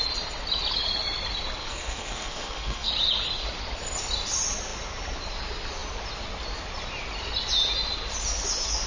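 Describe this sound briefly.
Songbirds chirping in many short, quick calls that fall in pitch, over a steady hiss of distant running water.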